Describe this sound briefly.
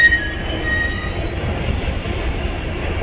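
Trains standing and creeping at a station: a steady low diesel rumble throughout.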